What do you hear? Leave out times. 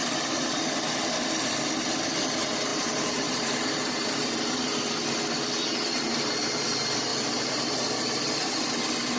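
Horizontal band sawmill running and cutting lengthwise through a log.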